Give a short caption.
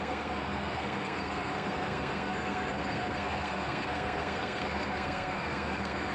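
Steady roar of road and wind noise from a moving car pacing a train, mixed with the drone of Southern Pacific diesel locomotives.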